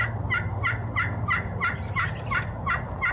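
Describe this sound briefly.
Reynolds Pure Poison crystal pot-style turkey call played with a striker, imitating a hen turkey. It gives runs of short, sharp, evenly spaced yelp-like notes.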